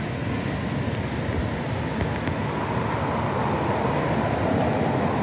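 Steady roar of the flooding Ewaso Nyiro River, with a car passing on the bridge that swells in from about two and a half seconds in.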